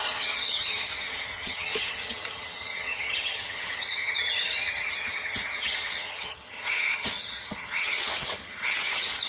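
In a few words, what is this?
forest ambience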